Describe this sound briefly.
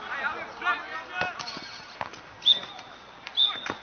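Outdoor amateur football match.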